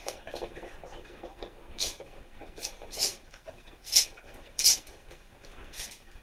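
Dog eating raw minced meat from a plate: irregular wet chewing and smacking, with a few louder sharp smacks about one and a half, three and a half and four and a half seconds in.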